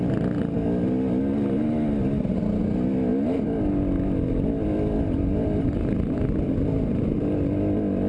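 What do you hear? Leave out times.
Dirt bike engine running as it climbs a rocky trail, its pitch rising and falling continuously with the throttle.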